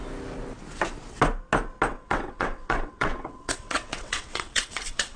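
A hard black spatula being clacked repeatedly against another utensil. A steady run of sharp taps comes about three a second, then quickens to about five a second in the second half.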